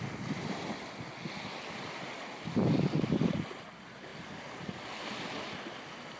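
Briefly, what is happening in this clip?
Small lake waves lapping at a stony shoreline, with wind blowing across the microphone.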